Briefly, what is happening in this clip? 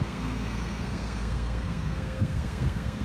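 Volvo EC200 crawler excavator's diesel engine running steadily under load as it digs, with a few sharp clanks of the bucket striking stony soil.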